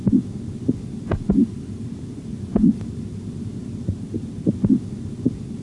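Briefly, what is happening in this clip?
Korotkoff sounds from a stethoscope over the brachial artery as the blood-pressure cuff deflates.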